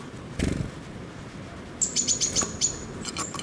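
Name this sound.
songbird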